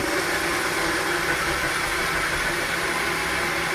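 Small countertop blender running steadily, its motor puréeing a thick lentil and cream soup.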